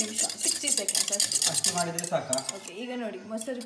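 A whisk beating curd in a bowl: rapid, continuous scraping and clicking strokes against the bowl, with a voice in the background.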